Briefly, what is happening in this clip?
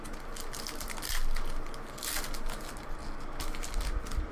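Trading cards and foil pack wrappers being handled by hand: rustling with scattered light clicks and two brief swishes early on.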